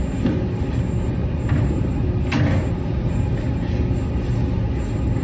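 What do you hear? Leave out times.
Steady low mechanical hum filling the room.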